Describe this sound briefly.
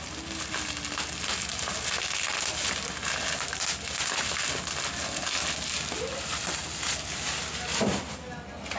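Plastic parts packaging crinkling as it is handled, with irregular crackles and sharp clicks.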